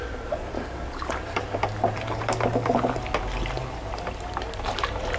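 Water being poured into a cat food dish to soak off baked-on food, with scattered small taps and a faint low hum through the middle.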